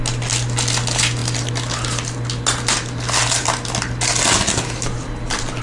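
Plastic wrapper of a Panini Score football card pack crinkling as gloved hands tear it open and work the cards out, in irregular crackles that come louder a little before the middle and again about two thirds of the way through. A steady low hum runs underneath.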